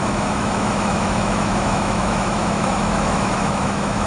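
A vehicle engine running steadily, a constant low hum under an even hiss, with no change in pitch or level.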